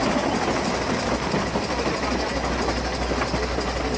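Narrow-gauge steam locomotive and its train running, heard from the locomotive's tender: a steady low rumble with irregular clattering and knocks.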